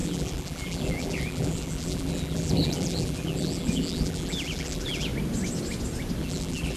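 Birds chirping with many short calls scattered throughout, over a steady low rumbling noise.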